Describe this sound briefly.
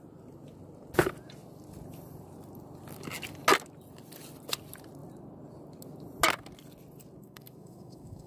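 A hand rummaging and picking through wet mud and seagrass while gathering shells at low tide.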